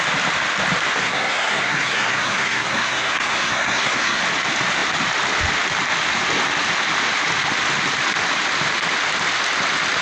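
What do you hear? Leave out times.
Small waterfall, about ten metres high and running thin in a low-water year, pouring down a rock face into a pool: a steady, even rush of falling water.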